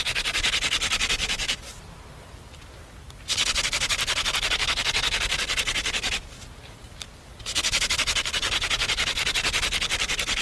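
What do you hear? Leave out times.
Hand-drill fire-starting: a mullein-stalk spindle spun between the palms, grinding into a wooden fireboard and building up black char dust toward an ember.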